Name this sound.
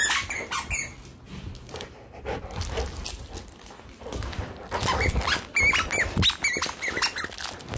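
squeaky toy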